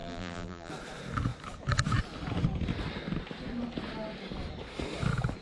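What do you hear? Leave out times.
Footsteps on stone paving and stone steps at an irregular walking pace, with low rumbling noise on the microphone coming and going and indistinct voices.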